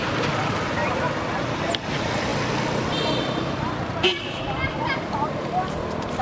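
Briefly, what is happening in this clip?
Busy outdoor background of distant people's voices over steady vehicle traffic, with a few short high-pitched wavering calls.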